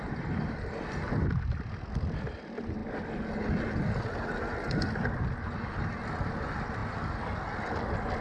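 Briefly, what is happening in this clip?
Electric mountain bike riding over a dry dirt trail: knobby tyres rolling and crunching on the ground, with wind buffeting the camera microphone in gusts. There are a few small knocks and rattles from the bike over bumps.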